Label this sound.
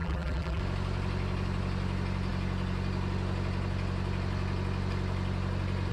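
tractor engine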